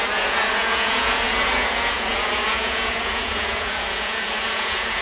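A pack of KZ2 shifter karts, their 125cc two-stroke engines buzzing together, faint and steady, with several engine pitches overlapping.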